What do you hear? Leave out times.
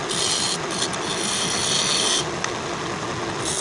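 Wood lathe turning a wooden table leg, with a hand chisel scraping into the spinning wood in repeated passes that start and stop, over the steady running of the lathe's motor.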